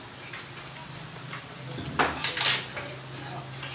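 Spoons and forks clinking against plates and bowls as several people eat at a table, with a couple of sharper clatters about two seconds in, over a steady low hum.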